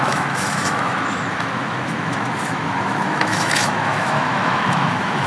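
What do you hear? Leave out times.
Steady outdoor background noise, a hiss and rumble like distant traffic, with scattered faint clicks and scrapes of small knives peeling an onion and potatoes by hand.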